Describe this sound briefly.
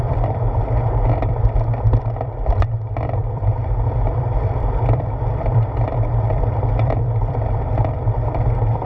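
Wind buffeting and road rumble picked up by a handlebar-mounted GoPro on a moving bicycle.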